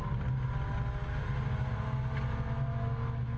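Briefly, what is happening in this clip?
Volvo 855 race car's five-cylinder engine at racing speed, heard from inside the stripped cockpit over a heavy, steady cabin rumble. The engine note climbs in pitch again and again as the car accelerates out of corners and down the straights.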